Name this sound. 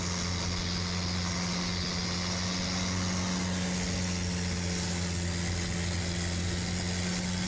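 boat engine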